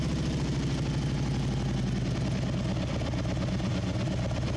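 Harley-Davidson touring motorcycle's V-twin engine idling steadily just after a hot start. There is no clunk from the compensator, which has been refitted with a fifth spring washer in its pack.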